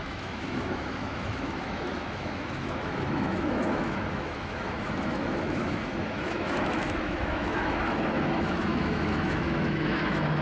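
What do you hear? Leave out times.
Airbus A400M's four TP400-D6 turboprops and eight-bladed propellers running at display power, growing louder as the aircraft banks close overhead.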